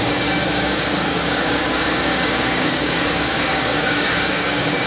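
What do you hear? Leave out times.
Perun MDS-170 multi-rip circular saw machine, driven by two 45 kW electric motors, running steadily at speed with its gang of circular blades.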